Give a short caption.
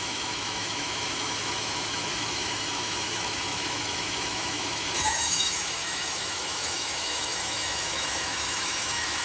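Homemade band sawmill running, its new band blade cutting lengthwise through a teak log.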